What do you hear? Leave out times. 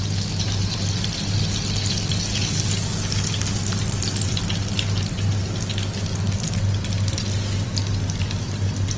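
Flour-coated chicken pieces shallow-frying in hot oil in a pan: a steady sizzle full of fine crackles.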